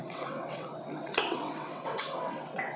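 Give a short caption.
Close-miked eating and drinking sounds from a meal of beef soup.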